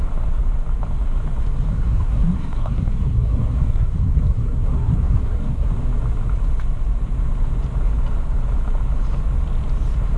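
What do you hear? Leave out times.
Toyota FJ Cruiser's 4.0-litre V6 running at low speed with its tyres rumbling over a dirt track, heard from inside the cabin as a steady low drone.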